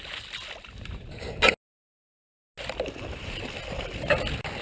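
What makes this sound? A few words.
dog splashing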